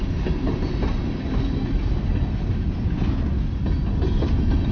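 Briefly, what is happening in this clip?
Freight cars (gondolas and covered hoppers) rolling past: a steady low rumble of steel wheels on the rails, with clickety-clack over the rail joints and a sharp knock now and then.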